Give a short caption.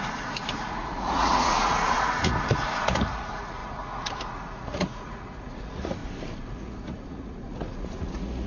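Car running, heard from inside the cabin, with scattered clicks and rustles.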